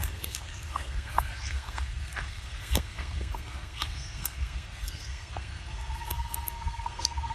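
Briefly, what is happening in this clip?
A macaque eating small fruits, with scattered small crunches and clicks from chewing and picking at the fruit.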